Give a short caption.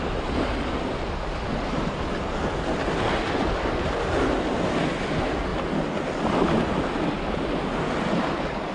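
Sea waves washing and surging over a rocky reef shore.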